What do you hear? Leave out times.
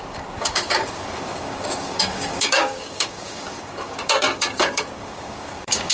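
Plastic air cleaner backing plate being fitted onto a Briggs & Stratton twin-cylinder engine and its screws driven in with a hand tool: scattered knocks and clicks of plastic and metal parts.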